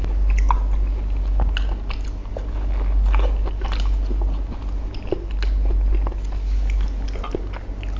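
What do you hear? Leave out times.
Close-miked chewing of sticky rice and durian: many small wet clicks and smacks of the mouth over a strong, uneven deep rumble. Soft squishing as ripe durian flesh is torn apart with gloved hands.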